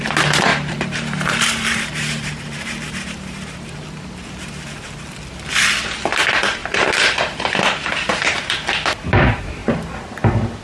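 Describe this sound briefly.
Packaging crinkling as it is handled, in two bouts of crackles.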